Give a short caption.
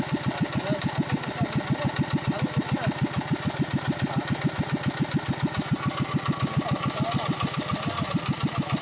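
Honda single-cylinder four-stroke stationary engine running at a steady speed, its even beat of firing pulses unchanging throughout.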